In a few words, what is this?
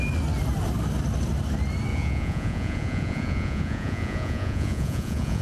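roller coaster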